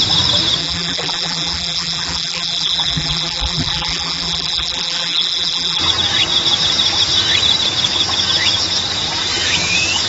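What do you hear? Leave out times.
Steady chorus of insects trilling in two high, pulsing bands.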